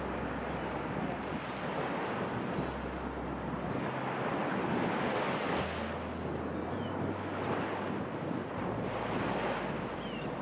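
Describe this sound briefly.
Small waves breaking on a sandy Baltic shore.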